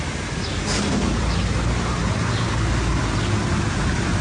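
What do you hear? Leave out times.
Outdoor street ambience.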